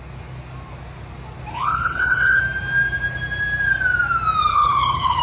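A siren wailing: about one and a half seconds in, one slow tone rises, holds level for a couple of seconds, then slowly falls in pitch as it runs on.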